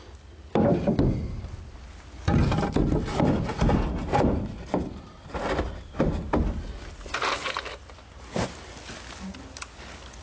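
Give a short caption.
Woodworking with a power drill: knocks and clatter of boards being handled and fitted.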